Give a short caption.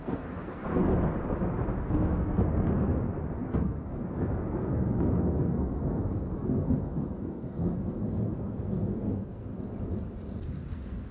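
Thunder rolling over steady rain in a tropical thunderstorm.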